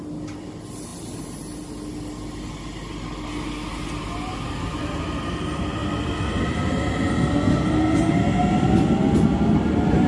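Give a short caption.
Irish Rail DART electric train pulling away from the platform: the whine of its traction motors rises in pitch in several tones together, getting steadily louder as it picks up speed.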